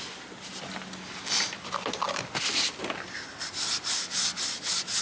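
Cloth rag rubbing the metal top piece of a Sealco air start valve clean, in quick even strokes about three a second from about three seconds in. A few sharp clicks come just before, about two seconds in.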